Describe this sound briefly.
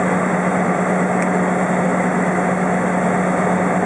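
Single-engine Cessna's engine and propeller running steadily at idle on the ground before departure, heard from inside the cabin as an even, unchanging low drone.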